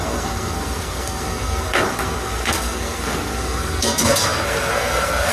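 Sharp clinks of a metal pot and its lid, a few in all, about a second apart, then food frying in the pot with a hiss that swells over the last two seconds, above a steady low rumble.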